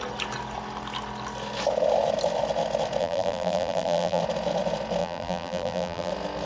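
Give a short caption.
Keurig coffee maker running its descale cycle, a stream of water pouring from the brew spout into a ceramic mug while the machine runs.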